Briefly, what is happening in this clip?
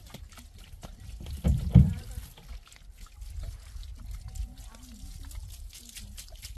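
Water trickling from the spout of a plastic watering can and splashing onto stone and gravel, with brief voices in between.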